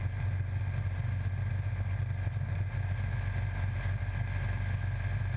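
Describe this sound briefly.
Motorcycle cruising at a steady speed on a paved road: a constant low drone of engine and wind noise, with no change in pace.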